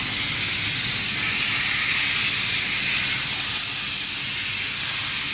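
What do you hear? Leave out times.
CNC plasma cutter's torch cutting steel plate: a loud, steady hiss of the plasma arc.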